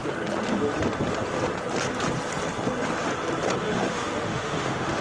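Wind buffeting the microphone over water splashing and slapping against a boat's hull in choppy water. A few sharp knocks come about halfway through.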